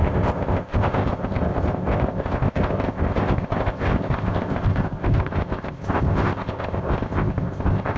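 Wind buffeting the microphone in a moving open car, with a low, steady rumble of road and engine noise underneath.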